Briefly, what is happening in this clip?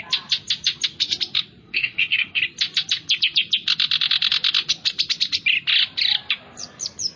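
Male black-browed reed warbler singing.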